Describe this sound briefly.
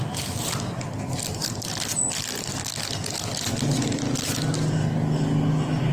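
Unboxing handling noise: a small cardboard box being opened and a plastic case in a clear plastic bag pulled out.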